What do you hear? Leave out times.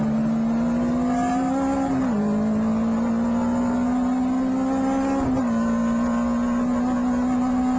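Onboard sound of a PRB Clubman Seven-style race car's engine at racing revs, with wind and road noise.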